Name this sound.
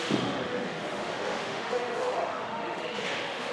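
dog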